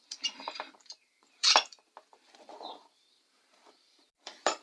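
Scattered light clicks and rustles from wires and a small toggle switch being handled on a wooden bench, with a sharper click about one and a half seconds in and two more near the end.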